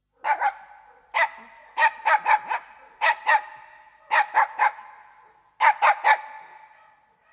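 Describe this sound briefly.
A dog barking, about twenty barks in quick runs of one to six, each run trailing off in an echo.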